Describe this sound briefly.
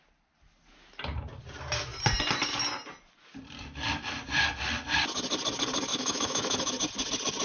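Hand saw cutting through a seasoned cherry-wood branch.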